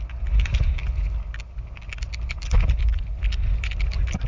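Wind buffeting the microphone in a low rumble, with irregular sharp ticks of raindrops striking the camera.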